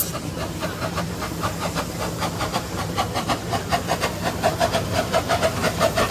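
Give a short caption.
Miniature steam train pulling away and rolling past.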